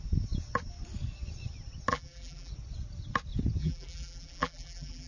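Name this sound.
knocking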